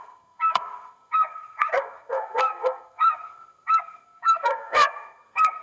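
Laika hunting dogs barking steadily up a tree at a shot marten caught on a branch above them. Short, sharp barks come about two a second, with two dogs overlapping at times.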